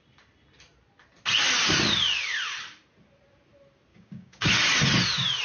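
Handheld electric drill run in two bursts of about a second and a half, starting about a second in and again near the end. Its motor whine falls in pitch through each burst, and the first winds down as it stops.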